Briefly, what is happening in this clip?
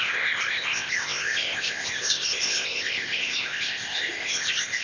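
White-rumped shama singing: a continuous rapid stream of varied whistles, trills and chattering notes, with other caged shamas singing at the same time.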